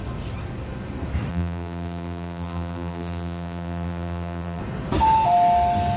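MTR M-Train rolling slowly to a stop with a low steady rumble. About five seconds in the doors open with a sudden clunk and the door chime starts, a higher note falling to a lower one.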